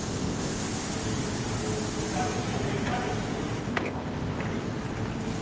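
Steady, loud machinery and ventilation noise of a factory hall, with a few light clicks from small metal parts being handled.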